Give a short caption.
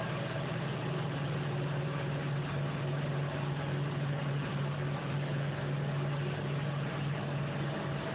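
Carpet-washing factory machinery running steadily: a constant low hum with fainter higher tones above it.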